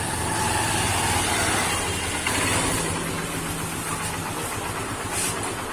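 Honda CB Unicorn motorcycle's single-cylinder engine idling steadily.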